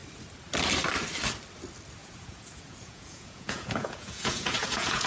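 Crinkling and rustling of a plastic bag of glitter and glitter being handled, in two short bouts: one about half a second in, and a longer one from about three and a half seconds in.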